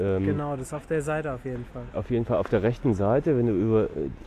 Berlin: Vermessungspunkt Friedelstraße / Maybachufer - Klangvermessung Kreuzkölln ::: 11.05.2013 ::: 02:57
11 May 2013, 02:57